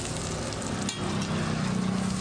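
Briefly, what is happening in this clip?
Egg frying on a large flat iron griddle, sizzling steadily, with a spatula scraping and tapping on the iron now and then.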